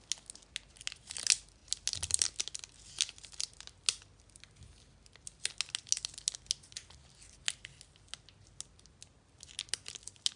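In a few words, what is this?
wrapper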